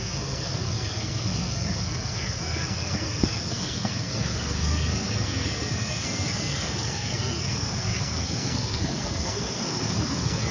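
Outdoor ambience: a steady high-pitched insect drone over a low rumble, with faint chirps here and there.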